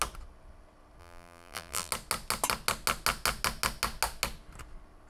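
Small chisel being tapped in quick, even strokes into a wooden revolver grip, paring out wood: sharp taps about seven a second. There is a pause of about a second, then a second run of taps that stops about a second before the end.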